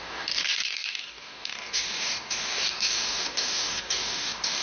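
Activator being sprayed onto hydrographic camo film floating on water. About half a second in come a few sharp spurts of hiss, then a short pause, then steady spraying passes broken by brief gaps about twice a second.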